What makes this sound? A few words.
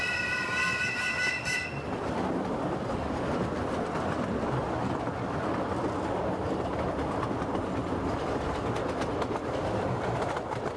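miniature train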